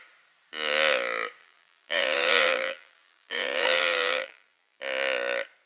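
Hunter's fallow deer call, a corrugated tube blown by mouth, imitating a rutting fallow buck's croak. It gives a run of croaks with a wavering pitch: the end of one at the start, then four full croaks of about a second each, roughly one every 1.4 s.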